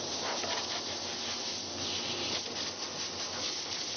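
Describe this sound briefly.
Small rotary sander with a 60-grit disc roughing up a polyester (fibreglass) bonnet to key it for laminating.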